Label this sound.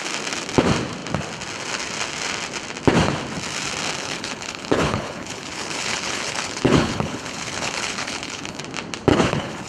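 firework cake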